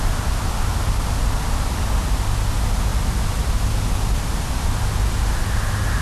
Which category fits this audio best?
Soundscapes > Nature